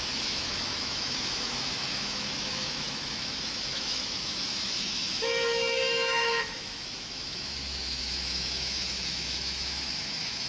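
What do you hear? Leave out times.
Steady noise of road traffic passing.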